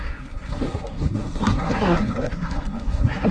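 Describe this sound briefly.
Water and wind noise around a small boat on open water: a steady low rumble with a few faint knocks.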